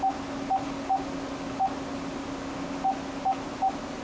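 Mobile phone keypad beeps as a number is dialled: seven short beeps of the same pitch, irregularly spaced, with a pause of over a second in the middle.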